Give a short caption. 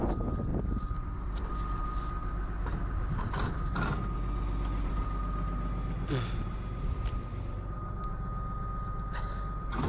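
Renault Ares tractor engine idling steadily with a thin, steady high whine over it, and several metal knocks and clanks from handling the round baler while a new roll of net wrap is loaded.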